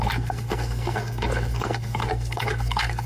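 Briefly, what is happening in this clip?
A dog licking and lapping from a paper cup.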